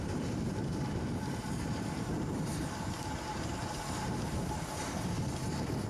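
Climax geared steam locomotive No. 1694 working slowly, a steady low rumble of its exhaust and running gear, with a faint thin hiss-like tone above it and some wind on the microphone.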